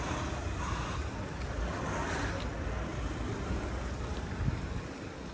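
Gusty wind buffeting the microphone, a low rumbling noise that eases a little near the end, with a single short knock about four and a half seconds in.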